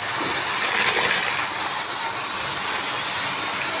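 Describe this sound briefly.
Pot of water at the boil hissing steadily while dry rice is poured into it from a tray, with a few faint ticks as grains fall in.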